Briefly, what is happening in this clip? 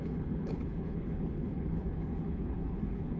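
Steady in-flight cabin noise of a Boeing 777-300ER at cruise: a constant low rumble of engines and rushing air.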